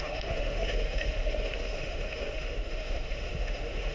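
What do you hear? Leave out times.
Underwater ambience picked up by a camera in its housing: a steady low rumble and hiss with many scattered crackling clicks.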